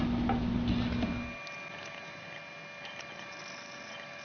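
Steady low workshop hum with a few light clicks as the metal controller is handled and set against its mounting plate. About one and a half seconds in, the hum cuts off abruptly to a quieter room tone with a faint steady whine.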